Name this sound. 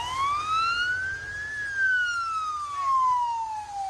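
siren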